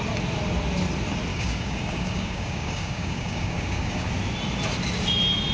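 Steady low rumble of background road traffic, with a brief high beep near the end.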